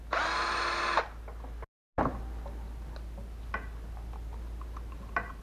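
Cordless drill-driver runs for about a second at a steady whine, backing out the screw that holds a plastic mains plug together. After a short break come a few light plastic clicks and taps as the plug housing is pried apart by hand.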